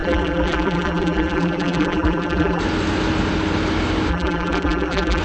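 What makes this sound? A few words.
crane engine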